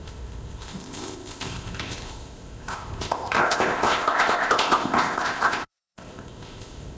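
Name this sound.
applause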